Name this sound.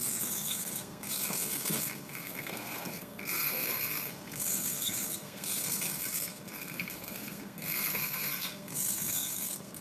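servo motor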